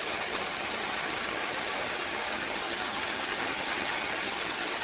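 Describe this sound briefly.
Electric drill spinning the crankshaft of a 3D-printed Toyota 22RE engine model, about 520 RPM, turning the plastic crank, connecting rods and pistons.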